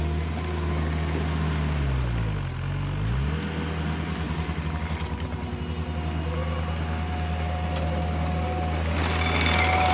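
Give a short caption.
Takeuchi TL130 compact track loader's diesel engine running steadily as it works dirt.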